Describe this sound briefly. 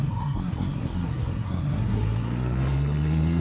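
Motorcycle engine heard from the rider's seat.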